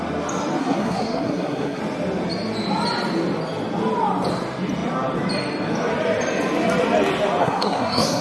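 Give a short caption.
Dodgeball play on a hardwood court in a large hall: rubber balls bouncing and striking, with many short shoe squeaks, under steady shouting and chatter from players and onlookers.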